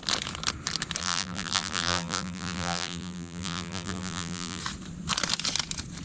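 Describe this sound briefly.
Plastic-foil wrapper of a single-serve pour-over coffee packet crinkling as it is handled and opened by hand.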